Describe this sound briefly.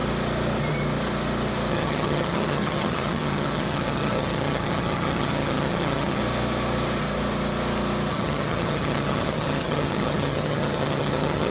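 Multi-blade chopper/shredder running steadily while grass and fibrous plant material are fed into it: an even mechanical drone with a steady hum that does not let up.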